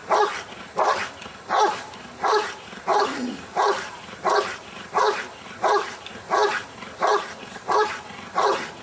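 Belgian Malinois barking at a helper in the blind during a Schutzhund bark-and-hold, a steady, regular run of single barks at about three every two seconds. The continuous barking is the dog guarding the cornered helper and signalling the handler without biting.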